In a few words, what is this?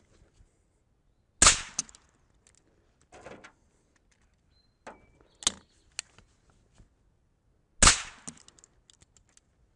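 rifle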